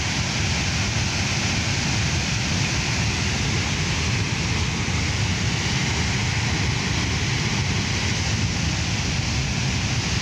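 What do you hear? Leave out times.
Swollen, muddy river in flood rushing past in a loud, steady torrent of turbulent water.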